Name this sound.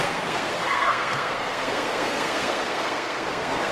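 splashing water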